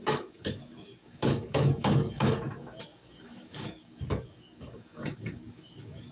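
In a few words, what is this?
hammer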